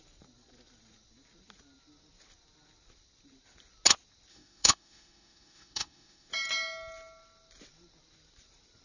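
Three sharp cracks about a second apart, then a pitched ringing clang that dies away over about a second, over a faint steady high hiss.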